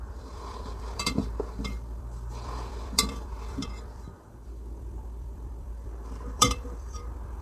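A spatula clinking against a glass mixing bowl a few times while egg-white meringue and coconut are folded together, the sharpest clink near the end, over a low steady hum.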